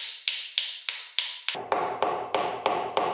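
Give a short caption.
A mallet tapping a glued wooden wedge into the eye of a steel hammer head to lock the wooden handle.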